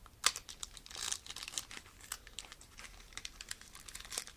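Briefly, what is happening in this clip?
Foil Magic: The Gathering booster pack wrapper being torn open and crinkled by hand: irregular crackling and rustling throughout.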